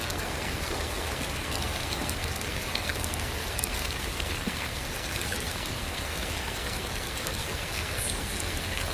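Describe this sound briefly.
Small shallow stream flowing and trickling steadily over stones and debris as it refills after a blockage upstream was cleared.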